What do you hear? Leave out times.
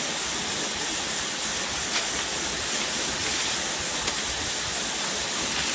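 Steady high-pitched drone of insects with an even background hiss, and a few faint clicks.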